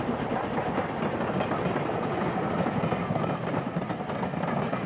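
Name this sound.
steam train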